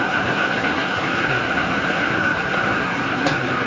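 Steady mechanical hum with a constant high whine running under it, and a single sharp click about three and a half seconds in.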